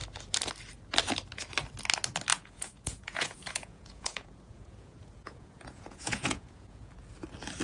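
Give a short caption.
Hands handling glossy photocards and paper and plastic packing materials: short crisp rustles, crinkles and clicks as cards are shuffled and laid out.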